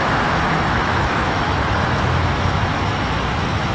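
Steady outdoor background noise: a low rumble under a faint even hiss, with no distinct events.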